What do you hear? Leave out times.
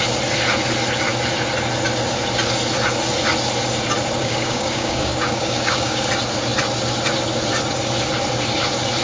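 Ribeye steaks sizzling in melted butter in a cast-iron skillet: a steady frying hiss with scattered small pops.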